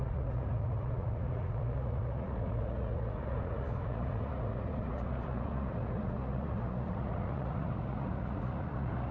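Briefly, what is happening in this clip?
Steady outdoor ambience: a constant low droning rumble under an even wash of noise, with no distinct events.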